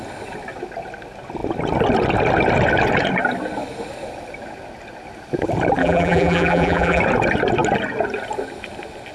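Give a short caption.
Bubbling from a scuba diver's exhaled breath through the regulator, heard on the underwater camera.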